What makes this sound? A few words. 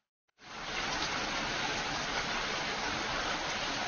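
rain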